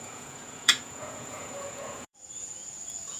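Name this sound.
rooster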